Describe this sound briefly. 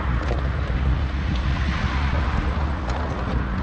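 Wind buffeting the microphone of a camera on a moving bicycle, with frequent small rattles and knocks from the bike going over bumps.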